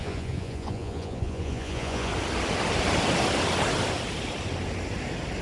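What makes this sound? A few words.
waves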